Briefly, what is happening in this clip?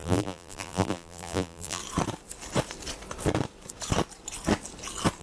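A person biting and chewing mouthfuls of crushed ice.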